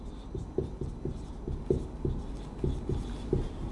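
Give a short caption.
Marker pen writing on a whiteboard.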